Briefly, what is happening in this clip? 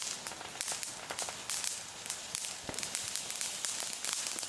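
Ground fountain firework spraying sparks: a steady hiss with a continual stream of sharp crackling pops from the crackling stars.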